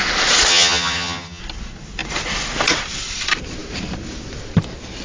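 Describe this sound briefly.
A few sharp knocks and clicks over low rustling.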